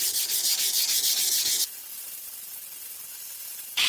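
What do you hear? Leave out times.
Sandpaper rubbed by hand back and forth over the steel head of a vintage Fulton axe, a scratchy rasp in short strokes, heard in several separate passages with abrupt changes between them.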